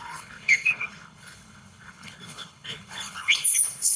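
Macaque calls: a few short high squeaks about a second in, then a loud, shrill screech near the end.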